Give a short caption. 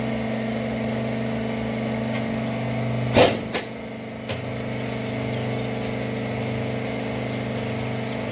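Hydraulic rag baler press running, its pump motor giving a steady hum.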